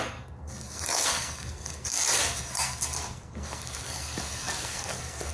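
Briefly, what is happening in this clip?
Plastic bubble wrap crinkling and rustling in irregular loud bursts as it is cut with scissors and pulled apart by hand.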